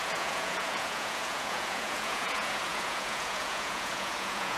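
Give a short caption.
Steady rushing noise of street traffic heard from above, an even wash of sound with no single event standing out, slowly growing louder.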